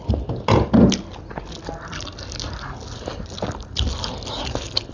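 Wet chewing and lip-smacking of a person eating rice and curry by hand, with a cluster of louder smacks about a second in and another near the end.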